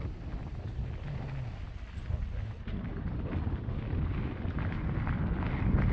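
Mountain bike rolling down a dirt and gravel trail: low wind rumble on the camera's microphone with tyre crunch and short rattling knocks over the bumps. It drops quieter just after the start and builds again toward the end.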